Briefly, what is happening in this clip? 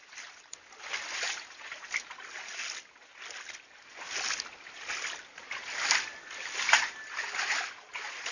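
Footsteps wading through shallow floodwater, splashing and sloshing with each stride.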